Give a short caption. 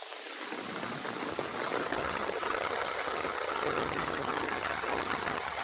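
Heavy downpour.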